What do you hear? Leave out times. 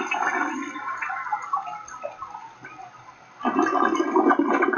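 A toilet flushing.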